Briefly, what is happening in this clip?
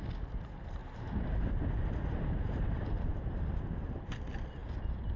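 Wind noise from the airflow of paraglider flight buffeting the camera microphone.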